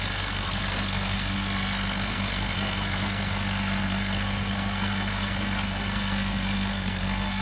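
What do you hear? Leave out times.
Heavy diesel engine of an earthmoving machine running steadily, a loud low drone that holds an even pitch.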